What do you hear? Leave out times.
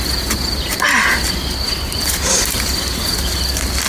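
Hand tool working garden soil around plants.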